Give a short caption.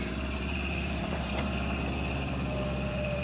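Small tractor's engine running steadily under load as it tows a Chevrolet Suburban on a line.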